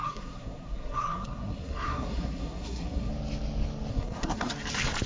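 A bird calls three times, about a second apart, each call a short rising note with a held tail, over a steady low hum. Near the end, a clatter of knocks and rustling takes over.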